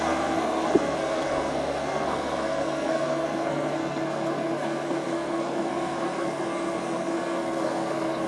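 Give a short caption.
Timberpro TF840B forwarder running steadily under load as its crane and grapple work logs.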